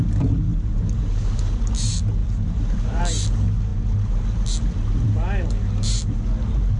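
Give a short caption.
Boat engine running steadily at low speed, a constant low hum.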